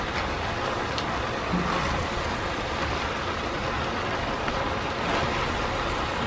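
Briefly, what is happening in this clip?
Collard greens hissing steadily as they cook down in a hot enameled pot, tossed with silicone tongs.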